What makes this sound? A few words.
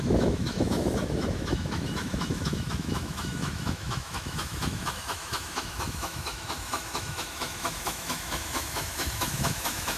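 steam train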